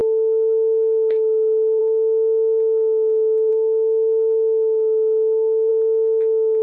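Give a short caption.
Standard-pitch A, a 440 Hz test tone, played from an old vinyl test record on the CoolGeek VS-01 vertical turntable as one steady, unbroken tone, with a few faint ticks from the record's surface. The tone is played to check the turntable's speed for wow.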